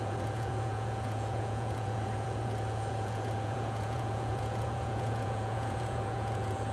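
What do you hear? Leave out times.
Jet aircraft on an airport apron running steadily.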